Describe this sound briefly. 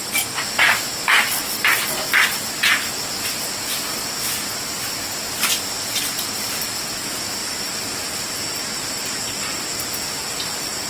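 A steady, high-pitched insect chorus.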